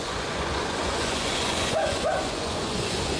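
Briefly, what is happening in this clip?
Stargate S6 automatic car wash running: its rotating brushes scrub the car with water spraying, a steady hiss.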